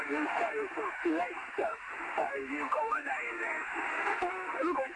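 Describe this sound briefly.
Single-sideband voice transmission on the 40 m amateur band, received on a Xiegu X6200 transceiver and heard through its speaker: German-language speech squeezed into a narrow, thin-sounding band over steady hiss.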